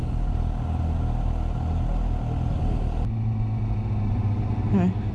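Motorcycle engine idling with a steady low note while stopped in traffic. After an abrupt cut a little past two and a half seconds in, a motorcycle engine runs steadily under way at road speed.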